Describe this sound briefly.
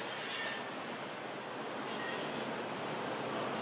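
Flatcars loaded with continuous welded rail rolling past, with a steady high-pitched squeal over the rumble of the cars.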